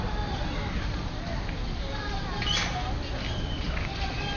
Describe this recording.
In the Plaza, Holiday Many tourists, Very hot weather